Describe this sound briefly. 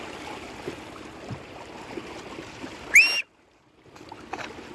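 Wind buffeting the microphone over choppy water slapping around a small boat.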